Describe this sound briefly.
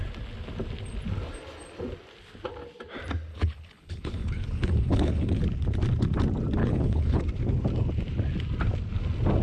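Wind buffeting the microphone of a camera on a moving mountain bike, mixed with tyre rumble and frequent rattles and knocks from the bike over a bumpy dirt trail.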